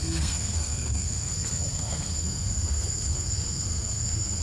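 Steady high-pitched drone of a forest insect chorus, unbroken throughout, over a low rumble.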